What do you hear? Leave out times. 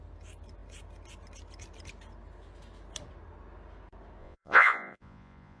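Small scissors snipping the ear hair of a Yorkshire terrier: faint, sharp snips over a low steady hum.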